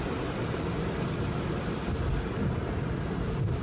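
Automatic car wash heard from inside the car: water spraying over the windshield over a steady rumble, with a few dull thuds in the second half as the wash brushes start slapping against the car.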